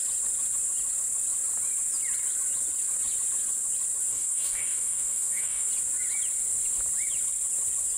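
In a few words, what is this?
insects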